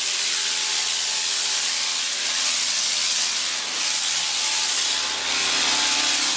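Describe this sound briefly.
Pressure washer jet spraying onto a concrete walkway: a steady hiss of high-pressure water on the slab, with the washer pump's steady hum underneath.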